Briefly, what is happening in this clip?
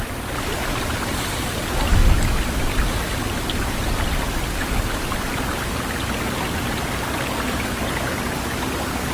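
Creek water running with a steady, even hiss.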